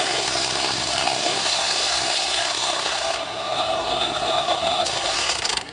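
Mini excavator running with its Mini-Postmaster twin-shaft vibrating post driver on a wooden post, giving a steady, loud engine and hydraulic drone with a rasping edge. The sound fades out near the end.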